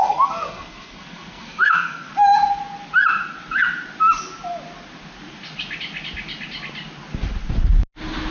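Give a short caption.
Gibbons singing.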